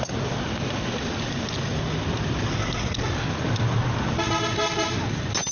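Steady street traffic noise, with a vehicle horn honking for about a second some four and a half seconds in. A few sharp clicks follow near the end.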